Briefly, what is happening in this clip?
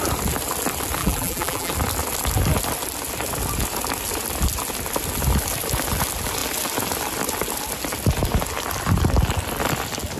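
Heavy downpour on a concrete seawall and the sea surface, a steady hiss full of close raindrop ticks, with drops striking near the phone's microphone.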